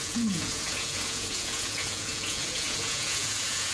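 Tilapia frying in oil on a flat pan, a steady sizzle that grows louder about three seconds in as the fish are turned with a metal spatula.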